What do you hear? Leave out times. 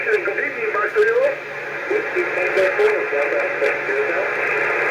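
A distant station's voice received in upper sideband on the 20-meter band by a Yaesu FT-991A transceiver and heard through its speaker. It is a very weak signal, and the speech sounds narrow and thin over a steady hiss.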